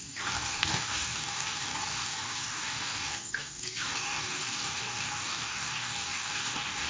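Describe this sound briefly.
Tap water running steadily into a sink while a face mask is rinsed off with the hands.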